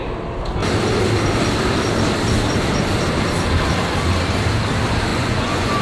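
A train on a Morgan steel hyper coaster rolling along its track with a steady, dense roar of wheels on steel rail, growing suddenly louder about half a second in.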